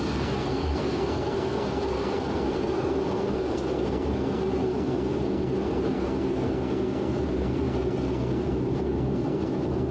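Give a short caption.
De Havilland Canada Dash 8 Q400 taxiing, heard inside the cabin: its Pratt & Whitney Canada PW150A turboprop engines and propellers at low taxi power, a steady drone with several steady low tones.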